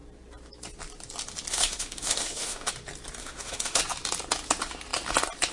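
Foil wrapper of a Leaf Draft football card pack crinkling with irregular crackles as hands handle it and tear it open.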